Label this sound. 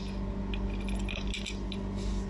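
screw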